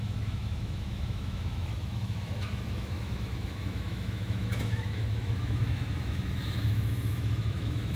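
A steady low mechanical hum, with a few faint ticks.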